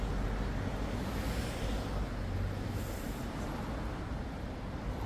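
Steady city traffic noise from passing cars, a low rumble of engines and tyres, with a brief high hiss about two and a half seconds in.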